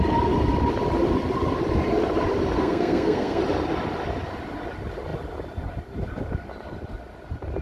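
S-Bahn electric multiple unit (DB class 423) accelerating away: a steady traction-motor whine rising slightly in pitch over the rumble of the wheels, fading out from about halfway through as the train pulls away.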